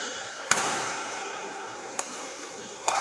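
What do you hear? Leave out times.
A badminton rally.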